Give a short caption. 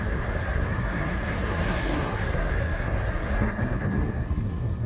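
Car driving along a road, with steady engine and road noise and a deep rumble underneath.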